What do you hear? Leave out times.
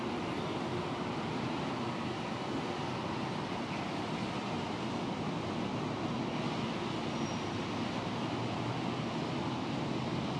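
City road traffic running past below: a steady mix of car, motorbike and bus engines and tyres.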